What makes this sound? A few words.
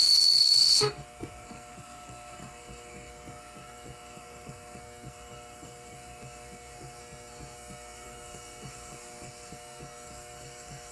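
model steam engine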